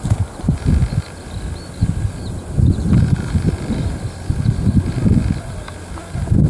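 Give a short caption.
Uneven low rumbling of wind on the microphone, coming in gusts with a few louder thumps.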